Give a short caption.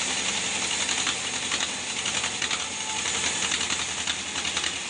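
Vertical band sawmill running, its blade cutting lengthwise through a large log: a steady machine drone under the hiss of the cut.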